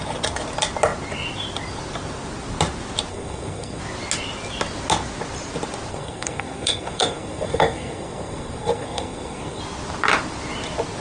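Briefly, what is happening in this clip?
Screwdriver and small screws clicking and tapping on the metal and plastic terminal block of a vintage Berda Snackwicher sandwich toaster as it is taken apart.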